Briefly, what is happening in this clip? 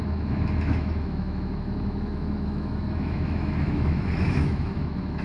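Garbage truck's engine running steadily, with several clanks and rattles as its automated arm lifts and empties a curbside recycling bin.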